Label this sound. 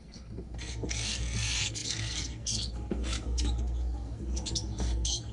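bird flock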